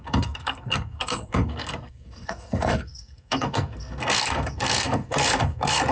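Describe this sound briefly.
Ratchet and half-inch socket tightening the nut on a 5/16 bolt that holds a chassis ground-wire lug to the van's sheet-metal body.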